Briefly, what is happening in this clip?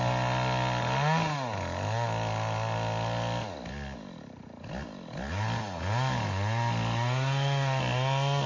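Two-stroke chainsaw cutting into a durian tree trunk, its engine pitch rising and falling over and over as the chain bites and frees in the wood.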